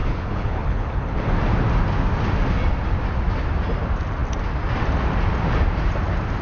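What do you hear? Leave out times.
Covered hopper cars of a freight train rolling past, a steady rumble with a few light clicks from the wheels.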